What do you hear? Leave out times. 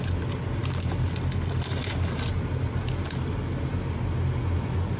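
Plastic instant-ramen seasoning sachets crinkling and being torn open, their contents emptied into the pot.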